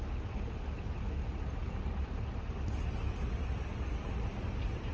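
Steady low rumble of background noise with a faint hiss above it, unchanging throughout.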